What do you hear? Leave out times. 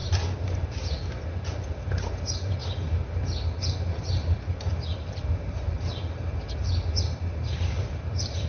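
Small birds chirping in quick short notes, over a steady low hum.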